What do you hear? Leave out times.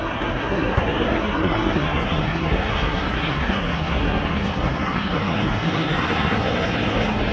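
Jet airliner engines on an airfield.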